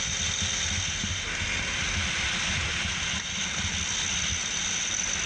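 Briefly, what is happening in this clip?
Go-kart engine running hard at racing speed, heard onboard from the kart, with a continuous dense rumble and a faint thin whine over it.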